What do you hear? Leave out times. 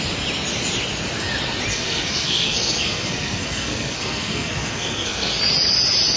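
Birds singing and chirping over a steady background hiss.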